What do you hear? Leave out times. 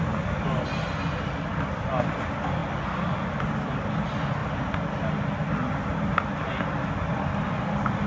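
Steady low rumble of gym room noise with a murmur of voices, and a few soft knocks.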